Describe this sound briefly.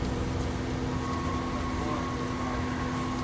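Drivetrain of an ADL Enviro 400 double-decker bus, heard from inside the lower deck, running steadily at an even pitch with a whine.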